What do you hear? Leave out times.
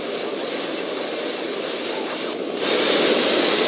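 Steady drone of a Cessna's engine and propeller mixed with airflow rush, heard inside the cabin in flight.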